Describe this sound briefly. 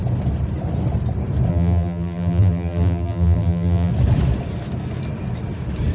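Steady low rumble of a vehicle driving, with people's voices over it.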